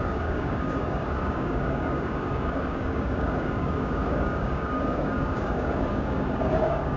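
BTS Skytrain train running along its track: a steady rumble with a faint, even high whine.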